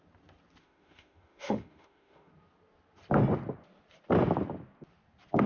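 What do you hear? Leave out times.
Freshly milled Douglas fir boards being dropped onto a stack of lumber: a series of about five hollow wooden thunks and clatters.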